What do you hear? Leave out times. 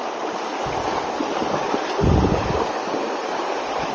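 Shallow rocky river rushing steadily over stones, with a few low thumps on top.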